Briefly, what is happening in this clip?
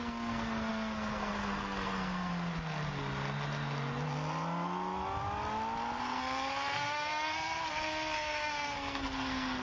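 Kawasaki ZX-10R's inline-four engine heard onboard at track speed.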